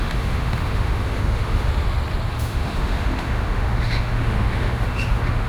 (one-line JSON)
{"title": "宜蘭河濱公園, 宜蘭市 - in the Park", "date": "2014-07-07 17:27:00", "description": "Play basketball, Traffic Sound, Very hot weather", "latitude": "24.76", "longitude": "121.76", "altitude": "8", "timezone": "Asia/Taipei"}